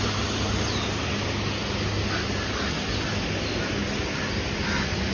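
Steady low drone of a river tour boat's engine as it passes, with a few short bird calls over it.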